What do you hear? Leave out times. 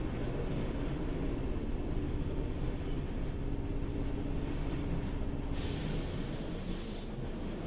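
Seibu 301 series resistance-controlled electric train running, heard from inside a motor car: the steady whine of the traction motors and gears over the rumble of the wheels on the rails.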